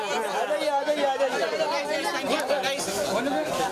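Several people talking at once: the overlapping chatter of a small crowd, with no single voice clear.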